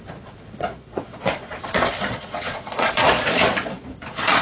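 A Funko Pop cardboard window box and its plastic insert being handled as the vinyl figure is taken out: scattered rustles and scrapes, busiest in the second half, with one sharp crack near the end.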